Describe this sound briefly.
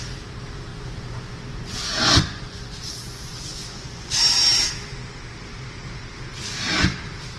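Paper pulp egg tray moulding machine running.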